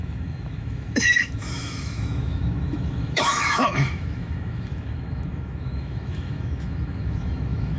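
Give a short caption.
Steady low rumble of a car driving slowly, heard from inside the cabin. Cut through by a person coughing.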